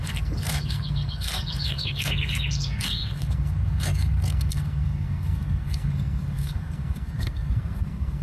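Hand trowel scraping and digging into lumpy garden soil in a series of short scrapes, thinning out after about five seconds. A small bird sings a rapid trill about two seconds in.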